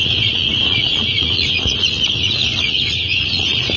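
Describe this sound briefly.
Silver Spangled Appenzeller Spitzhauben chickens clucking and calling, over a steady high-pitched hiss and a low hum.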